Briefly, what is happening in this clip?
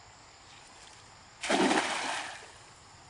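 Stream water running steadily.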